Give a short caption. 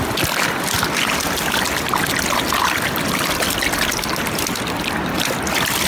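Water splashing and sloshing irregularly as a landing net full of live fish is moved and lifted in the shallows, the fish thrashing, over the steady rush of the river.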